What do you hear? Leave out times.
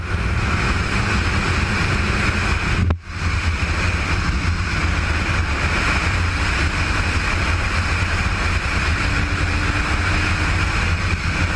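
Motorcycle running at steady road speed, heard from on board: a constant engine drone mixed with wind and road noise.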